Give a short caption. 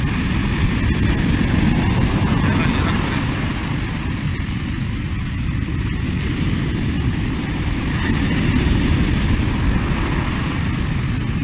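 Heavy ocean surf breaking and washing up a sandy beach, a steady low rush of water, with wind rumbling on the microphone.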